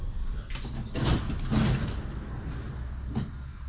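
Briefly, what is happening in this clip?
Tram's passenger doors working at a stop.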